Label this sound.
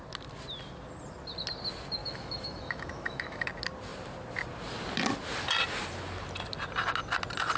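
pliers on tin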